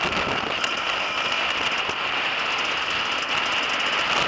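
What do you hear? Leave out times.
Off-road motorcycle engine running steadily while riding, heard from the rider's seat with wind rushing over the microphone.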